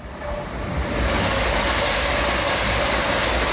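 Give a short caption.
Class 333 electric multiple unit passing close by at speed.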